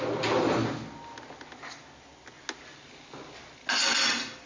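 Aluminium pot of frying oil handled on a gas-stove grate: a short metal clatter about four seconds in, after a quiet stretch with a single faint click.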